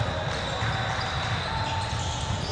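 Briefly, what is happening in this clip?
Volleyballs bouncing and being struck in a gymnasium, over the steady chatter of many voices.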